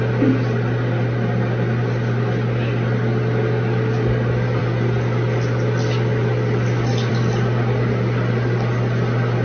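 A steady background noise, an even hiss over a constant low hum, kept running for comfort, with a few faint light rustles in the second half.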